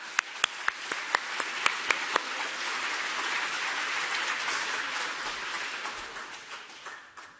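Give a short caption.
Audience applauding.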